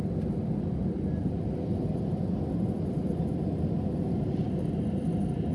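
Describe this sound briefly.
Inside the cabin of an Airbus A319 at takeoff thrust: the steady, loud rumble of the jet engines and rushing air through liftoff and climb-out.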